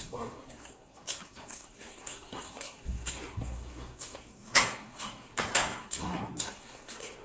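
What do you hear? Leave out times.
Wet chewing and lip-smacking of two people eating rice and spicy chicken by hand, with the squelch of rice being mixed and squeezed between fingers.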